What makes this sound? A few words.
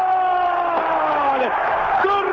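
commentator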